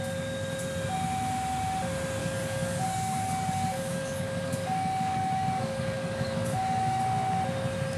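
Railway level crossing warning alarm sounding a repeating two-tone high-low signal, each tone about a second long, over the low steady rumble of a CC 203 diesel-electric locomotive pulling its train away from the station.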